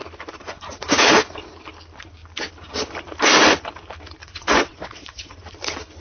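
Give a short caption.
Close-miked eating of spicy stir-fried instant noodles and kielbasa sausage, played back sped up.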